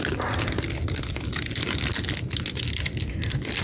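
Plastic sausage wrapper crinkling and tearing as it is pulled open by hand: a faint, irregular run of sharp little crackles.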